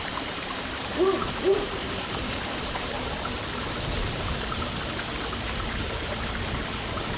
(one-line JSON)
{"title": "東河村, Donghe Township - streams and Cicadas", "date": "2014-09-06 17:09:00", "description": "The sound of water streams, Cicadas sound\nZoom H2n MS +XY", "latitude": "22.96", "longitude": "121.29", "altitude": "44", "timezone": "Asia/Taipei"}